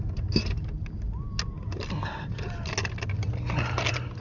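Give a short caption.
Fishing gear being handled on a boat deck while a fish is readied for weighing: scattered clicks, knocks and light rattles over a steady low rumble.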